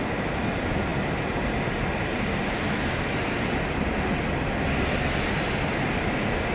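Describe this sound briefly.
E7 series Hokuriku Shinkansen train departing and picking up speed past the platform, with a steady rolling and running noise.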